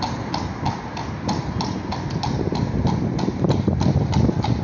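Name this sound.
horse hooves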